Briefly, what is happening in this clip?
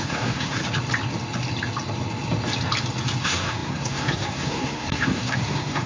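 Long chopsticks stirring udon noodles in broth in a metal pot: faint liquid splashing and dripping, with scattered small ticks.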